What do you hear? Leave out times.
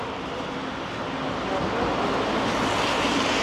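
City traffic passing on a wet street.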